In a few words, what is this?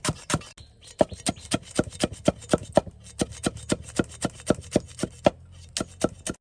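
cleaver chopping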